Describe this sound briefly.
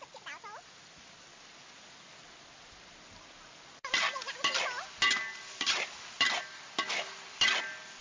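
A stir-fry sizzling in a hot wok while a metal spatula scrapes and clanks against the wok, each stroke making the metal ring briefly.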